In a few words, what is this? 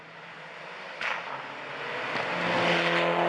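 rally car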